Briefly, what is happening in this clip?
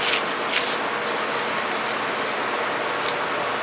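Gloved hand rubbing a coarse dry spice rub into a raw steak on a plastic cutting sheet.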